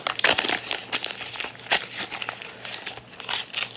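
A folded sheet of white paper being handled and unfolded by hand: a busy run of irregular crinkles and crackles.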